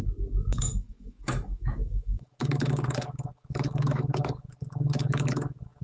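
Computer keyboard typing in four quick bursts, starting about two and a half seconds in, as a command is typed. Before that there are two or three single clicks over a low, even pulsing.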